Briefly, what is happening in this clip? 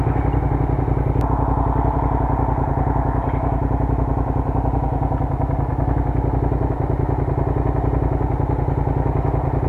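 Motorcycle engine running steadily at low revs while the bike creeps along at walking pace, with no revving.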